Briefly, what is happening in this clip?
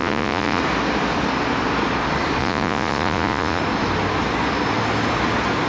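Embraer 190 airliner's twin turbofan engines at takeoff thrust as it lifts off and climbs out: a loud, steady jet roar.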